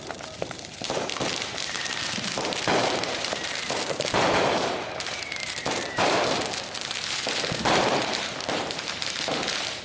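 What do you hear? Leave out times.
Fireworks going off in a continuous run of bangs and crackles.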